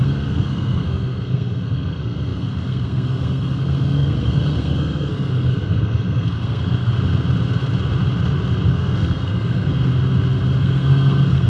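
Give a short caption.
1971 Alfa Romeo 1750 GTV's twin-cam four-cylinder engine running as the car drives along, its note rising and falling now and then, mixed with tyre and wind noise heard from outside the car beside the front wheel.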